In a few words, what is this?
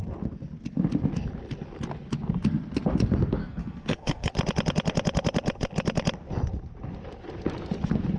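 paintball marker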